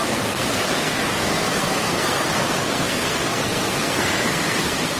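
Steady rushing jet noise from a Boeing 777-300ER's GE90 engines as the airliner rolls out along the runway after landing: an even hiss with a faint high whine over it.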